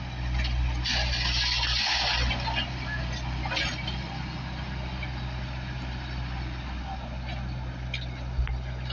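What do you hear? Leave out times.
Diesel engine of a Tata Hitachi backhoe loader running steadily under work, with the clatter of crushed stone as the front bucket scoops from the pile and tips into a truck.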